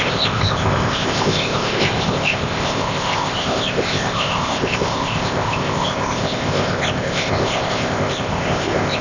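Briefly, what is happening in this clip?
Mercury outboard motor on a bass boat running at low speed with a steady low hum.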